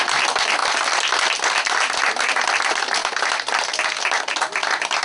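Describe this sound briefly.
Audience applauding.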